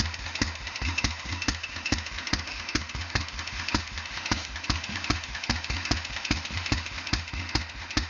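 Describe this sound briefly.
Vintage Moto Guzzi horizontal single-cylinder engine with an exposed outside flywheel idling, a steady, even beat of firing strokes.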